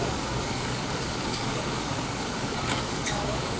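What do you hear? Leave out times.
Food sizzling steadily on a teppanyaki steel griddle, with a few sharp clicks as metal spatulas tap and scrape the plate.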